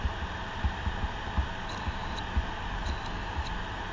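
Stylus writing on a pen tablet, heard as irregular soft low thumps a few times a second with a few faint clicks, over a steady electrical hum and hiss from the microphone.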